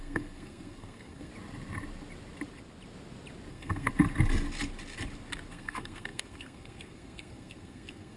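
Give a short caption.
Outdoor nest-side ambience.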